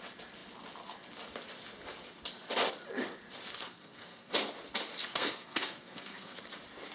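Full metal airsoft rifle magazines being handled, with irregular light clicks and knocks over rustling of gear, the clicks coming mostly in the second half.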